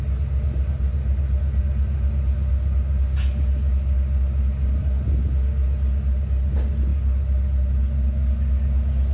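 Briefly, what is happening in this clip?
Car ferry's engines running at the quay: a loud, steady low drone.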